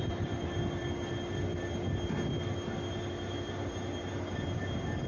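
A train standing at a station, its engine running steadily with a drone and several steady tones. Near the end comes a sudden loud hiss.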